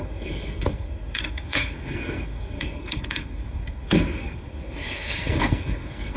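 Scattered light clicks of plastic building bricks being handled and pressed onto a brick-built model car, the sharpest about two seconds in, followed by a soft rustle near the end.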